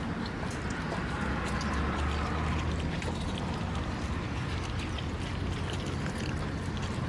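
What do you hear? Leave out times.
San'in Shiba dog chewing and tearing at a chunk of raw venison: scattered, irregular clicks and smacks of teeth and jaws on the meat, over a low steady rumble.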